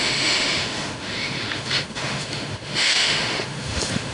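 A person breathing and sniffing close to the phone microphone, in a few breaths, with one louder, sharper exhale about three seconds in.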